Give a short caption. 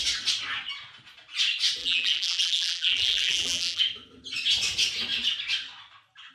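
Pet budgerigars chattering and warbling in a fast, nearly continuous stream of high chirps.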